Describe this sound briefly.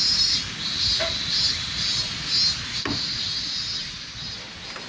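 Outdoor forest ambience.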